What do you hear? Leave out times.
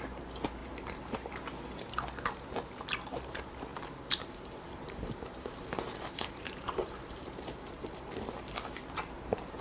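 Close-miked eating: biting, tearing and chewing grilled lamb meat off the rib bones, with many short crisp crunches and clicks throughout.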